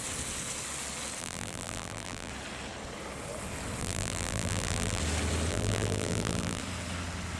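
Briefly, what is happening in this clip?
BMW cars driving past one after another through standing water, engines running and tyres hissing and splashing through the puddles.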